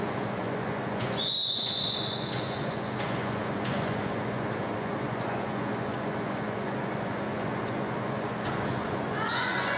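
Gym din with a referee's whistle blown once for about a second, followed by a few sharp thumps of a volleyball being bounced and served, and short rising squeaks near the end.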